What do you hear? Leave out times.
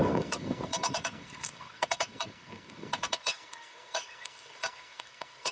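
Hammer tapping on an old dust seal used as a driving tool, seating a new dust seal into the gland of a Yanmar ViO75 excavator's bucket cylinder. The sharp taps come in quick runs of three or four.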